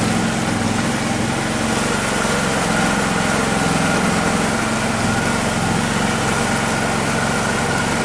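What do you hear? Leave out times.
Argo HDI 8x8 amphibious ATV's Kohler diesel engine running at a steady cruising speed as the machine moves through swamp water on its tracks.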